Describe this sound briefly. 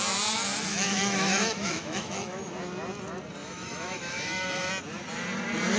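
Small youth ATV engines revving and backing off as they race around a motocross track, their pitch rising and falling over and over, with more than one machine heard at once.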